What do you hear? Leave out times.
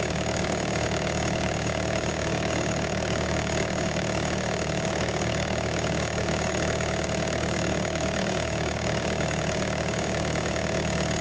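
Diesel engine of a Doosan DX85 midi excavator idling steadily, heard with the engine bay open and the oil filler cap off.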